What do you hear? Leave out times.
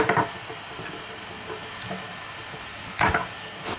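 Plastic K'nex rods and connectors clicking as they are snapped and pressed together.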